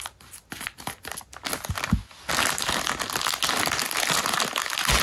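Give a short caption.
Plastic courier mailer bag being handled and torn open.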